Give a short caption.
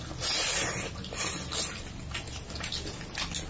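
Close-miked eating sounds: wet chewing, lip smacks and sucking as duck curry is eaten off the bone by hand, with many small sharp clicks and a couple of short breathy rustles.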